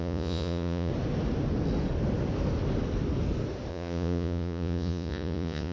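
Wind buffeting the microphone over surf breaking and washing on the rocks below: a loud, steady rumbling noise that dips briefly about halfway through. A few faint clicks near the end.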